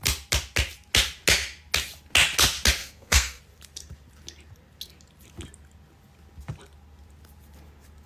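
Hands patting and pressing a strip of duct tape down onto a bare leg: a quick, uneven run of about a dozen sharp taps over three seconds, then a few faint ticks.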